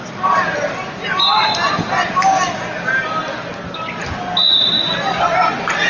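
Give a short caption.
Several short, high referee whistle blasts from wrestling mats around the hall, over a steady background of indistinct shouting and chatter from coaches and spectators in a large, echoing gym.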